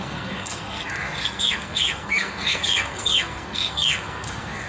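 Birds squawking: a rapid run of short, sharp calls, each falling in pitch, from about a second in until just past four seconds.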